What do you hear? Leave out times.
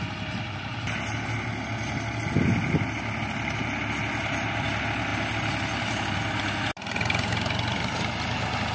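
Diesel tractor engine running steadily while pulling a trolley loaded with harvested wheat.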